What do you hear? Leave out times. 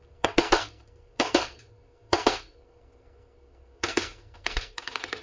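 Mallet striking a chisel chopping waste out of a mortise in quartersawn beech.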